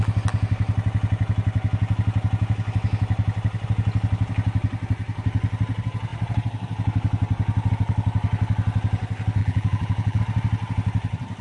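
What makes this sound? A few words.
ATV engine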